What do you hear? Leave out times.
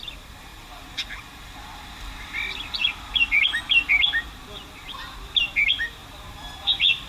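Caged red-whiskered bulbuls singing.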